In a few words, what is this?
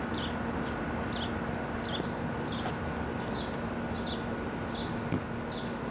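bird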